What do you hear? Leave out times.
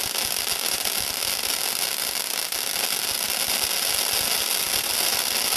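Red Apple P3104 Fire Fighter ground fountain firework burning: a steady hiss of spraying sparks, with dense fine crackling running through it.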